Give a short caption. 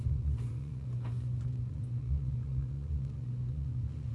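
A steady low hum with no change in pitch or level, and a few faint light ticks.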